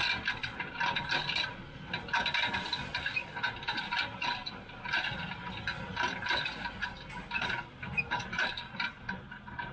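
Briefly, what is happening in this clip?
John Deere 348 small square baler running in the field: a continuous clatter of rapid clicks and rattles over a steady whine, with a low engine hum underneath.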